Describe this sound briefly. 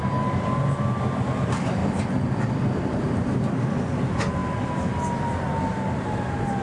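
Tatra T4D tram running, heard from inside the car: a steady low hum from the motors and running gear.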